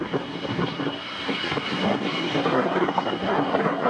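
Aircraft engine noise: a steady rush with a faint high whine held above it.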